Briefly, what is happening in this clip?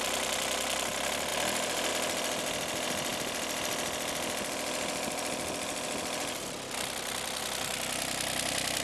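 Yanmar 3TNE82A three-cylinder diesel engine of a John Deere 3215B fairway mower running, heard close up with the hood open.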